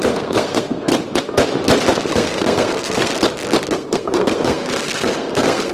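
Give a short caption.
Fireworks going off all around at once.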